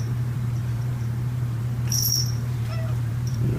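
A steady low hum continues unchanged, with no other machine sound in the room.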